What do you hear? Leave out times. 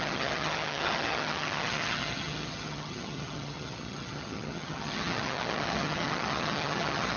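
Surf breaking and washing up the beach, swelling and easing wave by wave, with wind buffeting the microphone.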